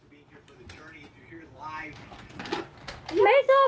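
Light clicks and knocks of plastic toys being handled. About three seconds in, a high-pitched voice sets in with long, drawn-out arching sounds.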